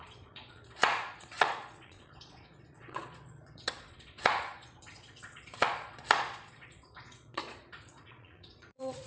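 Kitchen knife cutting through raw potato onto a wooden cutting board: about eight sharp, irregular knocks as each slice goes through.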